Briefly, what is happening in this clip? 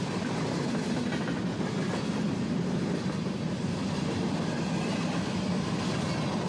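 Freight train cars rolling past, steel wheels clicking over the rail joints in a quick, uneven stream over a steady rumble.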